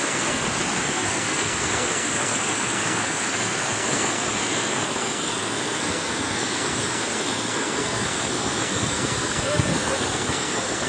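Waterfall: water pouring over a rock ledge into a pool, a steady, even rush.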